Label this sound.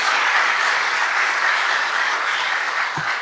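crowd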